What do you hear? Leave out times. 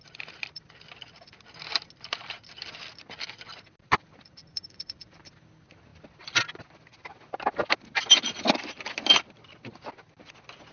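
Metal hand tools and loose engine parts clinking, scraping and jangling: scattered irregular clicks and knocks.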